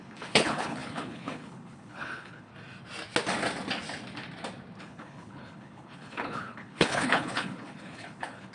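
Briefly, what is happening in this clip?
Boxing gloves punching a hanging Pro Sport 'Pure Fighter' heavy bag: about five hard punches at uneven gaps, with lighter hits between.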